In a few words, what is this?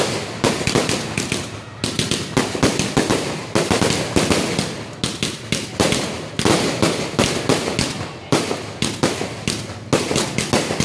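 fireworks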